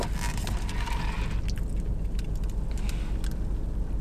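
Steady low rumble inside a parked car's cabin, most likely its engine idling, with a few faint clicks and rustles from a drink cup and food container being handled.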